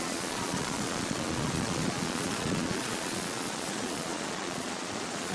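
Steady rush of the river flowing over the rocks below Tegenungan Waterfall, as an even noise, with a few brief low bumps about one and a half to two and a half seconds in.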